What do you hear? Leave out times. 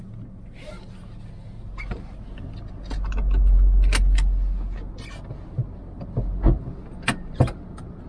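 Cabin sound of a Honda Brio moving off slowly: a steady low engine hum, two longer loud low rumbles, and a scatter of sharp clicks and knocks from inside the car.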